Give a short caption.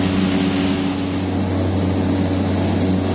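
Steady cabin drone of a single-engine turboprop in flight, with a low, even engine and propeller hum under a rush of air.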